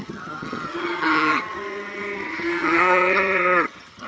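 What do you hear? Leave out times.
Cows mooing: two long, drawn-out moos.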